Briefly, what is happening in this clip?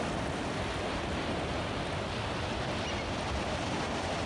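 Ocean surf: small waves breaking and washing up over a flat sandy beach.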